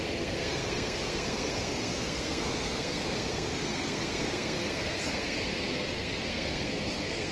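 Steady rushing of a white-water river tumbling over rocks in the gorge below.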